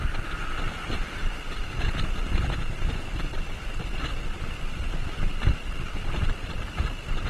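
Bicycle rattling and rumbling over a cobblestone street, with many small irregular jolts and knocks as the wheels hit the stones.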